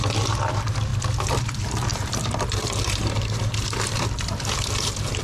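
Stream of water pouring and splashing into and over small plastic plant pots as they are rinsed, an uneven patter of splashes.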